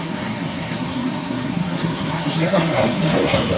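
Steady low background hum with a person's voice coming in during the last second.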